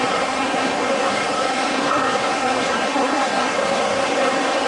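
Steady outdoor hubbub of a large crowd talking, mixed with the rush of fountain jets falling into a pool.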